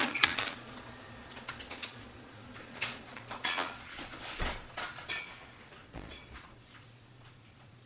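Scattered clicks and knocks, with one low thump about halfway through, from someone walking through a house with a handheld camera: footsteps and handling noise.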